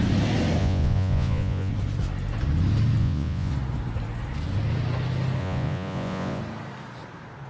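A car engine pulling away, its pitch rising with each push of revs, then fading out near the end.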